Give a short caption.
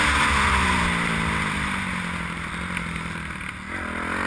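Kawasaki motocross bike's single-cylinder engine, heard from the rider's helmet, revving up and dropping back again and again as it is ridden round the track. Stretches of loud rushing noise lie over the engine at times.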